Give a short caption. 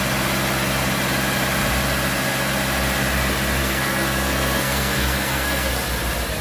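Hyundai dump truck's diesel engine running while it raises its tipper bed and dumps a load of soil.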